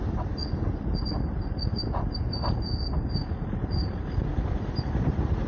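Wind buffeting the microphone of a camera mounted outside a moving car, over a steady low rumble of road and engine. A run of short high squeaks comes and goes through the middle, with a couple of faint knocks.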